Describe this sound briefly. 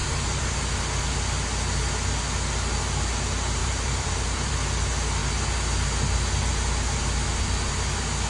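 DJI Mavic Pro's internal processor cooling fan running steadily: a constant whir with a faint high tone over a low hum. It is a sign that the fan, which had stopped working, is running again.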